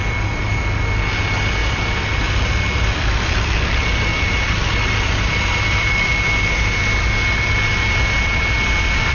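Electric 450-size RC helicopter (FW450) descending and hovering under GPS autopilot return-to-home. A thin steady high whine from its motor and rotor sets in about a second in and grows slightly louder as the helicopter comes closer. Under it runs a low rumbling noise, with a brief low swell near the end.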